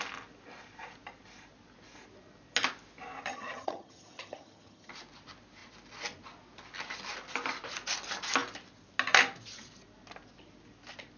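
Scissors cutting paper in short, irregular runs of snips, with paper rustling and scraping against a desk and a few sharper clacks, the loudest about two and a half seconds in and near the end.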